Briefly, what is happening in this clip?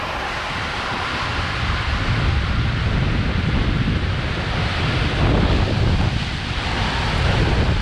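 Water and air rushing over the camera's microphone as a rider slides down an enclosed tube water slide, with low rumbles coming and going.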